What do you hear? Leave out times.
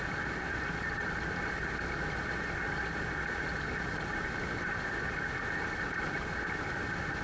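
Waterfall pouring steadily into an indoor koi pond, a continuous splashing rush of falling water with no breaks.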